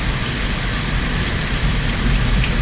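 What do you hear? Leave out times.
Steady rain noise from a gentle night thunderstorm.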